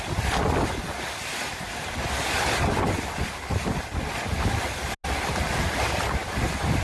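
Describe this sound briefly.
Wind buffeting the microphone over the rush of choppy water along the hull of a moving motor boat, rising and falling in gusts.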